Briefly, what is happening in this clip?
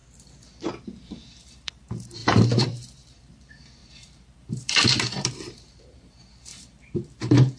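Small whole cucumbers dropped one at a time into a glass pickling jar, each landing with a short knock against the glass and the cucumbers already inside, about five in all at uneven intervals.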